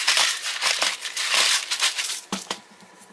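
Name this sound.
pepper grinder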